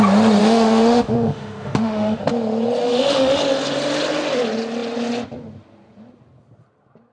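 Nissan R35 GT-R's twin-turbo V6 running under load as the car passes at speed, its engine note held fairly steady over a hiss of tyre and wind noise. Two sharp cracks come about two seconds in. The sound then fades away over the last couple of seconds.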